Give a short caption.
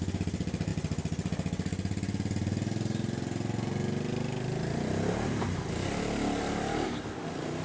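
Four-wheeler ATV engine running, its speed rising and falling unevenly.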